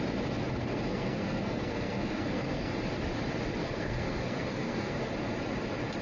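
Steady, even rushing noise with a low rumble underneath: wind and distant surf on an open beach.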